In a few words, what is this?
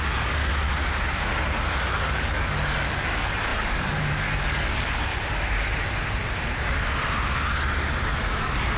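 traffic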